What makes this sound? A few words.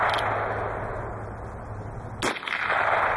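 revolver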